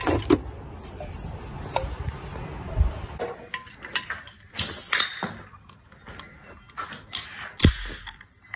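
Aluminium drink can being handled and opened by its pull tab: a few light clicks and knocks as it is picked up and set down, then one sharp crack about seven and a half seconds in as the tab breaks the seal.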